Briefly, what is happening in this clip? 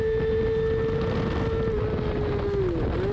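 600cc race motorcycle engine heard onboard.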